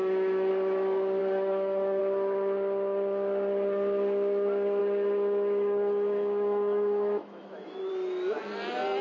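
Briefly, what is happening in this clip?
Lotus 97T's 1.5-litre Renault turbocharged V6 accelerating hard: the note climbs and falls back through several upshifts.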